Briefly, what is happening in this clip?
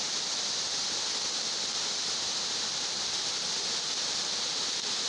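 The Dzhur-Dzhur waterfall pouring from its limestone ledge into the pool below.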